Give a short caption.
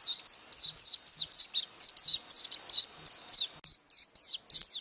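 A white-eye singing.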